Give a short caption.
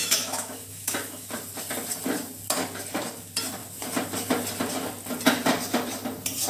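Steel spatula scraping and clinking against a stainless steel kadai as thick ground chana dal paste is stirred into spices frying in ghee and oil, over a sizzle. The strokes come irregularly.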